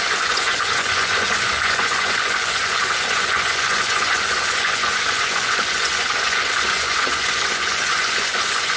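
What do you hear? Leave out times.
Katla fish heads frying in hot mustard oil in a kadai: a steady, dense sizzle with fine spattering.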